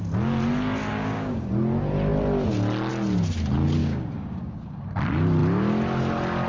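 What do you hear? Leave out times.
Formula Offroad buggy's race engine revving hard on a loose dirt climb, its note dropping and climbing back several times as the throttle is lifted and reapplied, over a hiss of spinning tyres throwing dirt.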